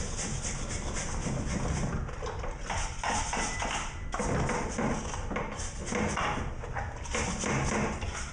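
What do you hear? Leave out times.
A brush scrubbing a chainsaw's housing wet with degreaser, in uneven bursts of scratchy strokes.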